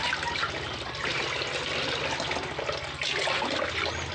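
Water sloshing and trickling as a tin can is dipped into a plastic basin of water and lifted out, with a single sharp knock about three seconds in.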